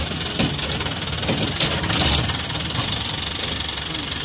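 Safari jeep's engine running as it drives over a rough dirt track, with scattered short rattles and knocks over a steady low rumble.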